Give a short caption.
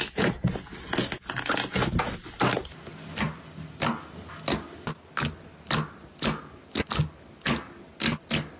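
Hands squeezing, pressing and poking slime.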